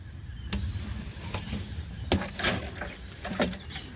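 Plastic watering cans being handled and set down: a handful of light knocks and clacks, the sharpest a little past two seconds in, over a steady low rumble.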